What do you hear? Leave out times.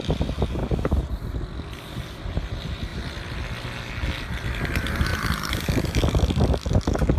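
Continuous rumble of a vehicle driving along a busy street, with engine and road noise and fluttering buffeting on the microphone.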